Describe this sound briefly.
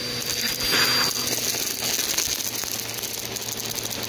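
Vacuum cleaner motor switching on.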